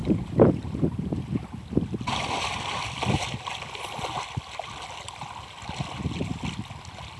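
Wind buffeting the microphone in uneven gusts over the wash of shallow river water.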